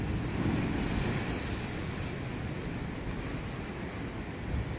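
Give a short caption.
Ocean surf washing against the coastal rock stacks, with wind buffeting the microphone.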